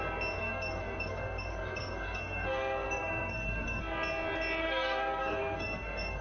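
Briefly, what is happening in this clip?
Commuter train horn sounding a series of about five blasts, some short and some long, as the train approaches a grade crossing. Under the horn, the crossing signal bell rings in a fast, even ding throughout.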